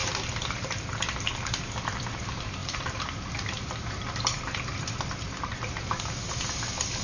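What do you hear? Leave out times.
An egg frying in oil in a cast-iron skillet.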